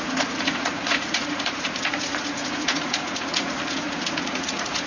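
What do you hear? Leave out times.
Straw fire burning hard under a grill of hagfish, crackling and popping continuously, over a steady low hum.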